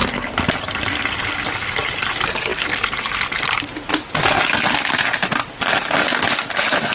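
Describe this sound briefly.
Water poured from a plastic bottle into a foil-lined drink pouch.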